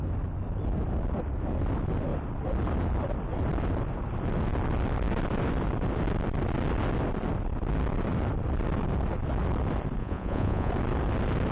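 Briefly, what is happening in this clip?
Loud, steady wind rushing and buffeting over the microphone.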